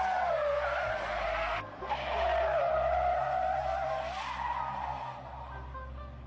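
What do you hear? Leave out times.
SUV tyres squealing on pavement as the vehicle slides sideways: three long, wavering screeches.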